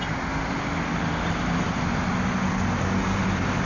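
A moving road vehicle heard from inside: a steady low engine hum over road noise.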